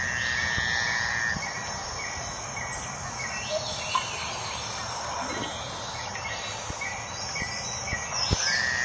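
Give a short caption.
Birds singing.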